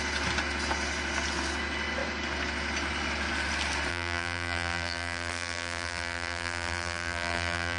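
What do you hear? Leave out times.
Hitachi EX100 wheeled excavator's diesel engine running steadily while the machine works.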